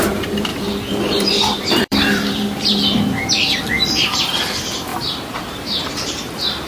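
Small birds chirping, many short high chirps in quick succession, busiest in the second half, with a momentary drop-out about two seconds in.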